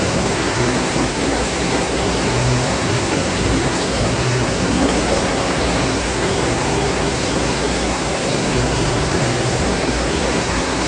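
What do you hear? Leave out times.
Jets of an indoor fountain splashing into their pool.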